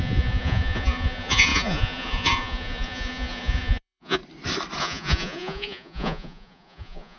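Low outdoor rumble with two short metallic clinks about one and two seconds in. The sound then cuts out abruptly, and a few quiet knocks and rustles follow.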